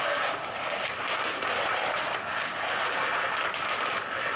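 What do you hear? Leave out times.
Undercover Mouse cat toy running: its motor sweeps the wand around under the fabric cover, a steady scratchy rustle with many small ticks.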